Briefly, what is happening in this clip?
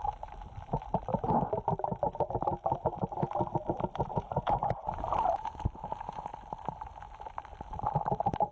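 A snorkeler's breathing through the snorkel, picked up by a camera mounted on the snorkel: repeated rasping breaths in and out.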